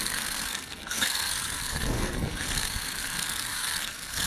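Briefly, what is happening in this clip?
HSP radio-controlled buggy's motor and drivetrain whining as the car drives over asphalt, heard from a camera riding on the car.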